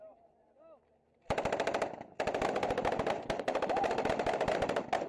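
Loud automatic weapon fire in two long bursts of rapid shots: a short burst about a second in, then an almost unbroken stream lasting nearly three seconds.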